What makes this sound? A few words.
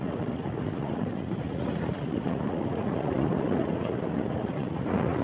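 wind noise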